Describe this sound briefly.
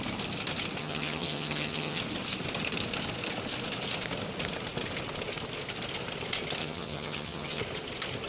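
Rain and hail pelting a house in a steady patter, with scattered sharp clicks of hailstones striking.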